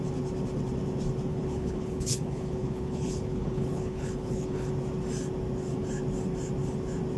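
Pencil-top rubber eraser rubbing on drawing paper in short back-and-forth strokes, erasing pencil guide lines, over a faint steady hum. A single sharp click sounds about two seconds in.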